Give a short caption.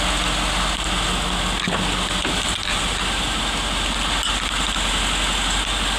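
Ford 6.7-litre Power Stroke turbodiesel V8 idling steadily. Scattered sharp clicks and knocks come in the later part as the rear seat hardware is handled.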